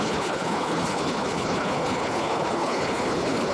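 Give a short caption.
Freight train of tank wagons hauled by an electric locomotive rolling past, wheels running on the rails.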